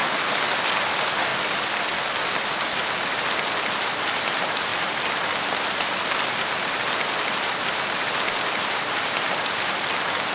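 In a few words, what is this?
rain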